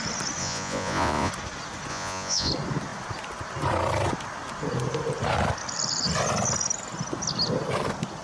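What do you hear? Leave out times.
Horses grazing.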